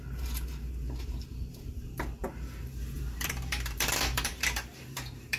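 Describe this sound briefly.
An aerosol spray can hissing in short bursts.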